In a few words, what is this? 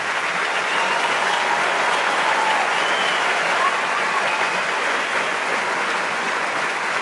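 applause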